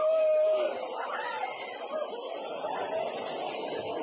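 Haunted maze soundscape: a single held, voice-like tone lasting about half a second shortly after the start, then a steady hiss with muffled voices beneath it.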